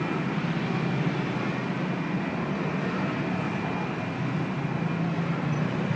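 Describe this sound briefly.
Steady street traffic noise, with motor scooters and cars passing close by. A faint steady high tone runs under it.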